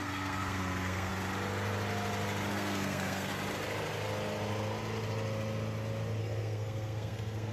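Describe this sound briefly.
Engines of vehicles climbing a steep grade close by: a steady low engine hum throughout.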